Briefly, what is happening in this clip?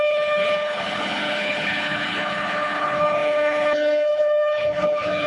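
CNC router spindle running with a steady high-pitched whine while its bit cuts into a wooden door panel, with the hiss of the cut over it.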